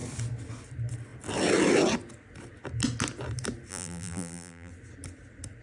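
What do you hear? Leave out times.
Plastic wrapping being torn and crinkled off a cardboard box, in irregular bursts of ripping and rustling with small clicks of the box being handled.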